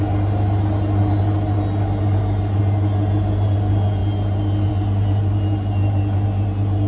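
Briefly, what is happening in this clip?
Bendix front-loading washing machine in its final spin, with an unbalanced load, its drum and motor running steadily with a faint high whine that slowly falls in pitch, over a steady low hum.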